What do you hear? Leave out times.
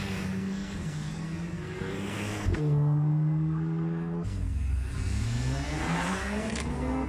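Performance car engines revving and holding steady high revs at a standing start.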